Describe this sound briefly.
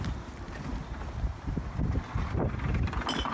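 Low rumbling handling and wind noise from a phone being carried outdoors, with a few light clinks and knocks scattered through it.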